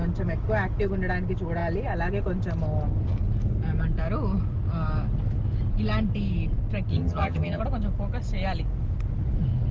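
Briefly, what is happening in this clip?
Steady low rumble of a car being driven, heard from inside the cabin, with conversation going on over it.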